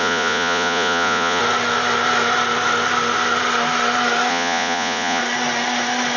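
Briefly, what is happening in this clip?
Bullet-style electric mixer grinder running steadily at speed, blending apples into juice with a steady motor hum.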